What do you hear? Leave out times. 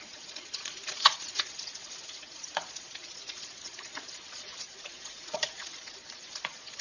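Fish deep-frying in hot oil in a wok: a steady sizzle with frequent sharp crackling pops scattered through it.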